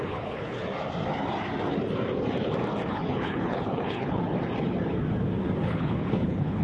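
Jet noise from Aermacchi MB-339 jet trainers, their single turbojets giving a steady rushing roar that grows a little louder about one and a half seconds in as the aircraft passes low.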